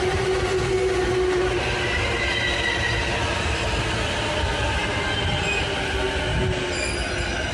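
Keihin-Tohoku Line E233-series electric train running past on the adjacent track: a steady low rumble with high whining tones from its wheels and motors.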